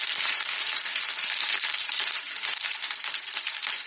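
Vegetables sizzling as they are stir-fried in a steel kadai, with a metal spatula scraping and clicking against the pan many times over the steady hiss.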